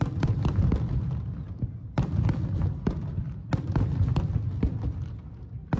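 Aerial firework shells bursting in a rapid, irregular volley: more than a dozen sharp bangs over a continuous low rumble.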